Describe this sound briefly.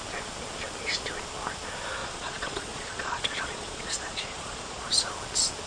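A person whispering, with a few sharper hissing sounds among the words.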